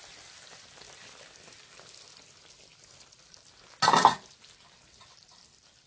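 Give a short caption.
Syrup ladled over hot baked baklava, sizzling on the pastry; the hiss fades slowly.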